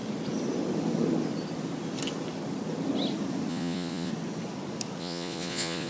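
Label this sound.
ambience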